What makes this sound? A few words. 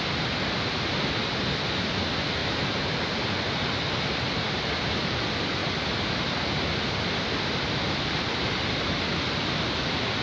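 hiss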